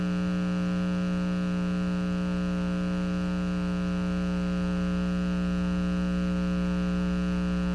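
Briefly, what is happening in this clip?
Steady electrical mains hum, several pitches held constant with nothing else over it.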